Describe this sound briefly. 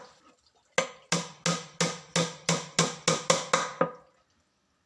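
Hammer driving small nails into plywood panels to join a speaker box.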